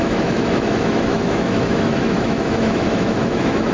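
Steady rush of air from a powder-coating spray booth's extraction fan, with the powder gun spraying a steel bracket.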